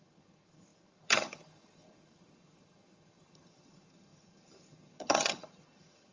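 Two short, sharp knocks about four seconds apart against quiet room tone, the second slightly longer with a small click just before it.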